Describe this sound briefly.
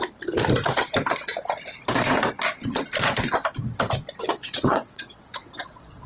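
Irregular clicks, rattles and scrapes of hands working inside an opened audio amplifier, unplugging wire connectors and freeing the front-panel control board from the metal chassis.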